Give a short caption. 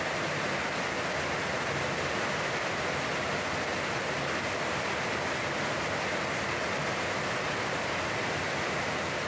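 Heavy, constant rain falling, heard as a steady, even hiss with no breaks.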